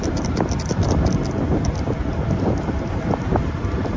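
Vehicle driving across a grassy paddock: a steady low rumble and wind noise on the microphone, with many quick light rattling clicks and a few knocks.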